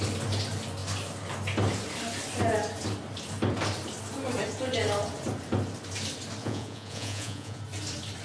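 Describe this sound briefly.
Water running from a hand-held shower head into a shower cubicle while hair is rinsed under it, with a steady low hum beneath.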